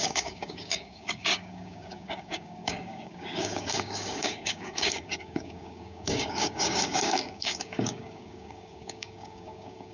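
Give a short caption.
Cardboard parcel being cut open with a pocket knife: the blade slitting the packing tape and plastic wrap, with tearing, scraping and crinkling of the wrap and the box.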